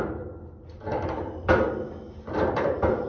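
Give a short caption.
Tongue-and-groove pliers working the gas hose fitting tight on the heater's gas inlet nipple.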